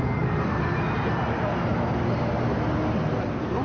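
Steady noise of traffic passing on a busy road, with faint voices in the background.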